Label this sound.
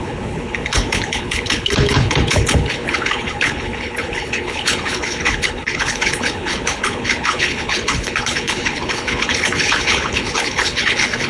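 whisking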